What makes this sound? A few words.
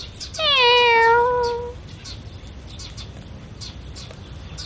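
goat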